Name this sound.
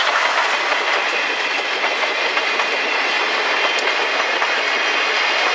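steam locomotive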